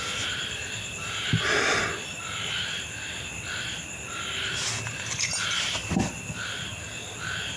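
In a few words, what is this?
carburetor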